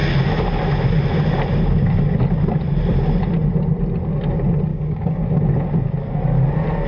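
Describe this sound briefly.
2011 Subaru WRX's turbocharged flat-four engine pulling hard on a gravel rally course, its pitch rising and falling as the driver works the revs through the corners, over a steady rush of gravel and road noise.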